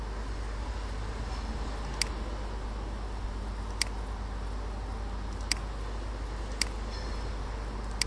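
Six short, sharp computer mouse clicks spaced irregularly, over a steady low hum and hiss from the recording setup.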